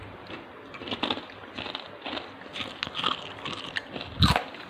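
Crisp fried namak pare being bitten and chewed close to the microphone: a quick, irregular run of dry crunches, the sign of a well-fried, flaky snack, with one louder thump about four and a half seconds in.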